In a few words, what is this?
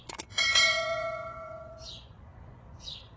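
bird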